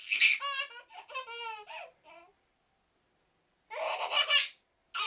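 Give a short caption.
Baby laughter: high-pitched infant laughing in several bursts with short pauses between.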